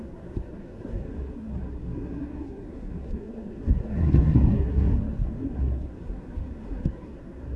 wind tumbling in the air vent. the dust filter detached itself from the grating and is flapping back and forth.